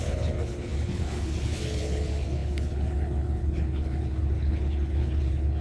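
Steady low rumble of a moving vehicle, with faint steady tones above it, broken by a brief dropout near the end.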